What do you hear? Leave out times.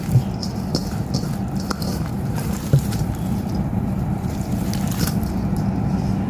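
Hands kneading and squeezing sticky foam-bead slime in a metal bowl: continuous wet squishing with many small crackles and pops, over a steady low hum.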